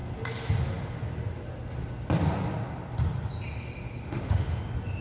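Volleyball rally in a gym: the ball is struck a few times, each hit a sharp slap that rings on in the large hall, the loudest about two seconds in. Short high sneaker squeaks on the court come near the end.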